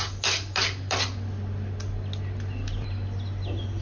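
Metal spoon clicking and scraping against a plate as melted chocolate and margarine is stirred quickly, about three strokes a second, stopping after about a second. Faint bird chirps follow near the end.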